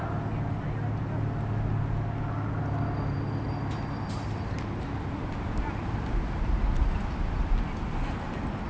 Lake Merritt Amphitheatre, Oakland, CA, USA - Lake Merritt after dusk
heard predominantly is the sound of a rowing crew practicing on the water. The lake, both on the water as well as on the path around it, is a place where many city dwellers exercise at all times of the day. It is also a sanctuary for much wildlife, and provides a safe haven for all in the middle of the busy city.
10 October 2018, 20:00